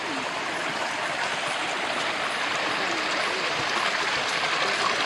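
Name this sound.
stream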